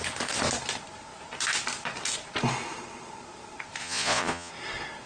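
Hands handling an ASUS Vivo Tab RT keyboard dock: several short clicks, knocks and rustles at irregular intervals, the loudest about four seconds in.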